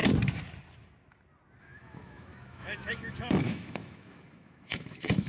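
Fireworks cake firing shots overhead: two sharp reports right at the start, another about three seconds in, and two more close together near the end, each trailing off in a short echo.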